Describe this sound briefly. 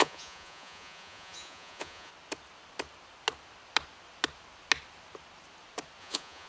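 Hatchet chopping into a branch stood upright on a wooden chopping block.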